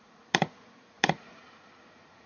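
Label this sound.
computer mouse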